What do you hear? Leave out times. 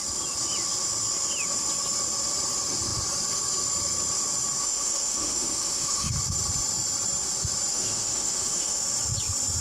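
Steady high-pitched buzzing of an insect chorus.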